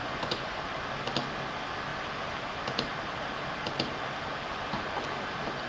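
A few faint, irregularly spaced clicks of a computer mouse over quiet room tone.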